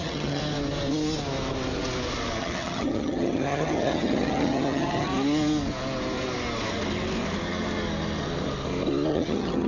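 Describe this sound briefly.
Motocross dirt bike engine, heard from on board, revving up and dropping back over and over as the rider accelerates, shifts and rolls off along the track.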